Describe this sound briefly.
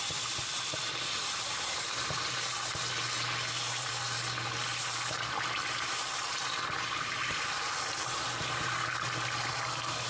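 Bánh tiêu dough deep-frying in hot oil.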